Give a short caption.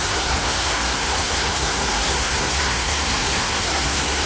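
Man-made rock waterfall pouring over stepped ledges into a pond: a steady rush of falling water, with a low rumble underneath.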